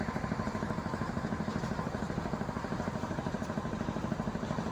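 Ship's engine running steadily with a fast, even throb.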